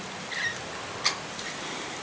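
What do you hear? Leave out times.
Birds around a feeder: a few short, faint chirps and several sharp clicks scattered over a low steady outdoor hiss.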